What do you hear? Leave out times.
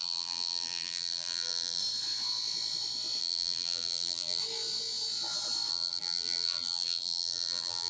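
Craftsman 113.226680 table saw with an 80-tooth plywood blade ripping a long board: a steady high whine from the blade and motor under load, with cutting noise, its pitch wavering a little later on. The saw is under-powered for the cut and the board is pinching the blade.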